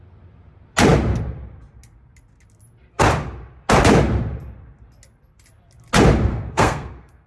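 AR-15 rifle firing 5.56 mm rounds in an indoor range: five single shots, the last four in two quick pairs, each followed by a ringing echo off the range walls.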